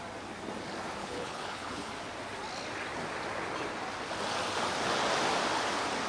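Small harbour waves washing against the shore, a steady wash of water that swells louder for about two seconds past the middle.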